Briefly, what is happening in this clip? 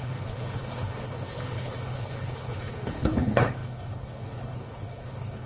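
Water spinach and tomatoes sizzling in a wok.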